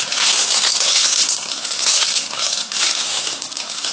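Clear plastic packaging bag crinkling as it is handled and opened by hand, a dense irregular crackle that trails off near the end.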